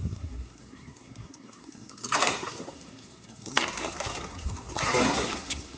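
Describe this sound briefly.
Small propeller spinning underwater in a clear plastic tub, churning and splashing the water surface, over a steady low hum. The sound starts suddenly, and the splashing swells in several loud surges.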